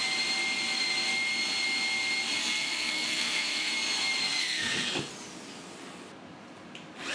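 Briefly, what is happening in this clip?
Corded electric drill boring into a steel mounting plate.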